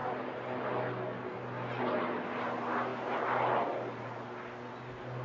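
Jet Pitts aerobatic biplane in a climbing manoeuvre: a steady propeller-engine drone whose pitch shifts about half a second in, with several swelling washes of rushing noise.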